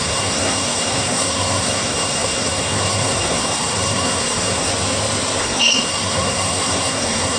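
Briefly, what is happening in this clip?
A couple of clicks.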